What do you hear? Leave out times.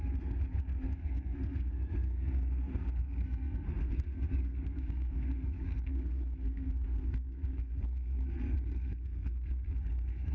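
Fiat Seicento rally car heard from inside the cabin, its engine running steadily under load with a heavy low rumble. Many short knocks and rattles come through as the tyres run over the joints and cracks of a concrete-slab road.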